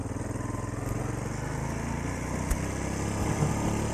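Four-wheeler (ATV) engine running as it is ridden, heard close up and very loud, with wind noise on the microphone.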